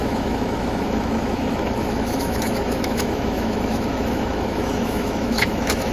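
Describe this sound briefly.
Steady low machine hum in the background, with a few faint soft ticks of paper booklet pages being turned.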